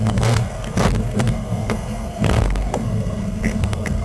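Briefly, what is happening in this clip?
Strong wind rumbling on the microphone of a camera mounted on a Flying 11 sailing dinghy as it sails hard in 20–25 knots, with water rushing past the hull and many short, sharp knocks and splashes.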